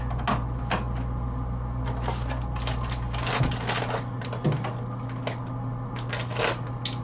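A few sharp clicks and knocks as an ink cartridge is seated in the cartridge bay of a Sawgrass SG500 printer, then rustling and handling noise as the next ink cartridge is taken out of its box, over a low steady hum.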